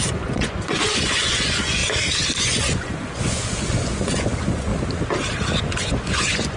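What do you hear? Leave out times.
A metal spoon and spatula stirring rice and broth in a large steel paella pan, the liquid sloshing and the utensil scraping and clinking against the pan.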